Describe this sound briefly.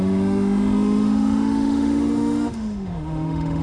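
Honda car's engine accelerating, heard from inside the cabin.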